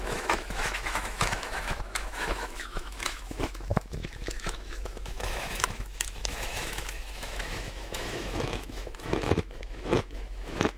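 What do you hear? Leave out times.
Shaved ice crunching: gloved fingers dig and squeeze into a mound of shaved ice, and a mouth bites and chews it. The result is a dense, irregular run of crisp crunches and crackles, picked up close by a clip-on microphone.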